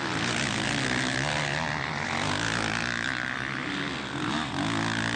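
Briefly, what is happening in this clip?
Motocross bikes on the track, their engines revving up and down through gear changes and jumps.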